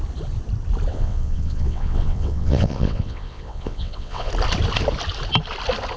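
Water splashing as a released Murray cod swims off from a lip grip at the surface, loudest about four and a half to five and a half seconds in, over a steady low rumble of wind on the microphone.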